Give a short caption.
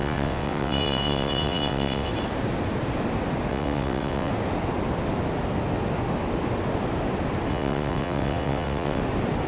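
Surf breaking on a beach and rain falling, an even, unbroken wash of noise.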